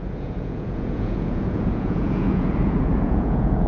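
Steady low rushing rumble that slowly grows louder.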